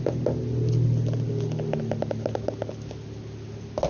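A scattering of small sharp clicks and taps from objects being handled close to the microphone, with a quick run of them about halfway through, over a low steady hum that fades out midway.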